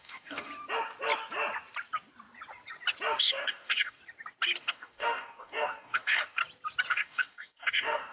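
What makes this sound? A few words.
chicken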